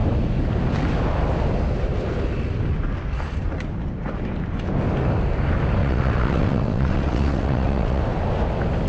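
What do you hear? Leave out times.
Wind rushing over the camera microphone and mountain bike tyres rumbling on a rough trail during a fast descent. A few sharp knocks of the bike over bumps cut through.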